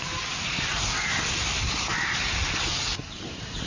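Beef frying in a wok, a steady high sizzle that stops abruptly a little after three seconds in, with a wooden spatula scraping as the meat is stirred.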